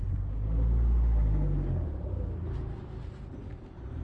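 A road vehicle driving past, its low engine rumble swelling about a second in and then fading away.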